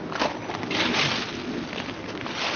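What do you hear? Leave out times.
Irregular soft rustling and crunching, like footsteps and brushing through leaves.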